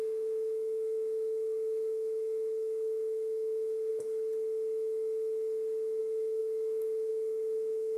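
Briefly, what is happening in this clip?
Steady 440 Hz test tone from a speed-calibration test tape playing on a NAD 6155 cassette deck, with a few faint ticks. The tone sits at about 441 Hz, a touch fast, while the capstan motor speed is trimmed toward pitch.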